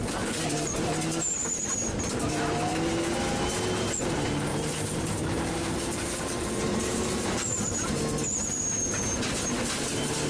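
Mitsubishi Lancer Evo 7 rally car's turbocharged four-cylinder engine heard from inside the cabin, revving hard and rising in pitch through the gears. It is broken by several brief lifts for gear changes, each followed by a high whistle that falls away. Gravel noise from the tyres runs underneath.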